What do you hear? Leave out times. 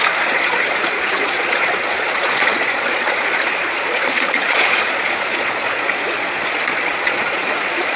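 Shallow river current rushing steadily around rocks and wading legs, with scattered short splashes and knocks as boxes are handled in the water.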